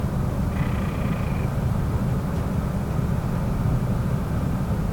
lemmer, vuurtorenweg: marina - the city, the country & me: marina berth
mechanical (hydraulic?) noise of a concrete factory (diagonally opposite) with echo
the city, the country & me: june 20, 2011
Lemmer, The Netherlands, 20 June